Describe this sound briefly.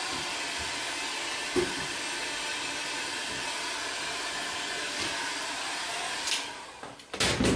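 Handheld electric heat gun running steadily, a blowing rush with a faint motor whine, as it warms a vinyl go-kart sticker so it can be moulded into place.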